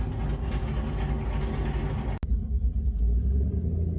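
Steady vehicle noise with no speech. About two and a half seconds in it cuts suddenly to a low, steady rumble of engine and road noise inside a Jeep's cabin.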